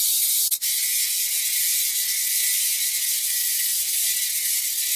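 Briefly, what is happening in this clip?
Angle grinder with a homemade power-file sanding-belt attachment running steadily.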